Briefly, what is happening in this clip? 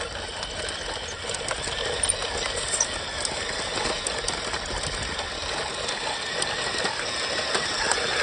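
Small electric RC truck motor and gearbox whirring steadily as a 1:16-scale 6x6 truck crawls over dirt and rock.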